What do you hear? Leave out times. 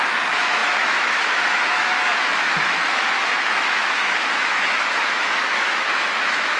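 A large audience applauding at length.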